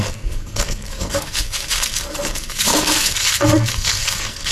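Footsteps crunching through dry fallen leaves, an irregular run of crackling steps, with two short vocal sounds about three seconds in.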